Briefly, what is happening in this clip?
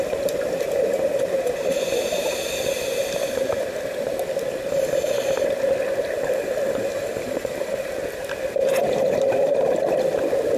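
Scuba diver breathing through a regulator, heard underwater.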